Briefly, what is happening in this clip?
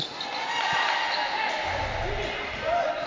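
Futsal match sounds in an echoing sports hall: the ball being kicked and thudding on the court floor.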